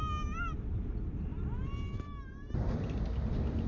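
Airliner cabin rumble during the landing roll, with wing spoilers deployed. Over it, two high whining cries rise and fall in pitch, one at the start and one about two seconds in. Near three seconds the sound changes abruptly to a busier noise.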